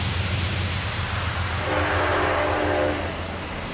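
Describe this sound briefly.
Amtrak Coast Starlight passenger train.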